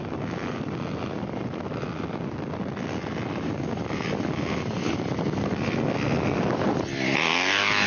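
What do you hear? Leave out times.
Dirt bike engine during wheelies.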